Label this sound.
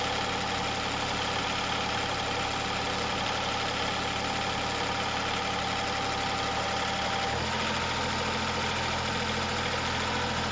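engine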